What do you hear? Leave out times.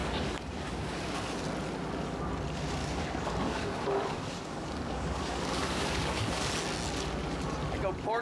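Sportfishing boat's engines running steadily at low speed, a constant low hum under the rush of wind on the microphone and water along the hull.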